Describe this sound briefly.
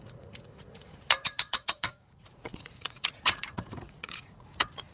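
Metal hand tools and parts clinking and knocking against the steel suspension and hub of a car's front wheel well.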